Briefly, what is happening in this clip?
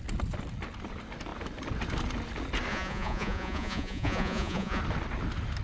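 Wind buffeting the microphone over the rumble of a mountain bike descending rough singletrack at speed, with many small knocks and rattles from the tyres and bike over rocks and roots.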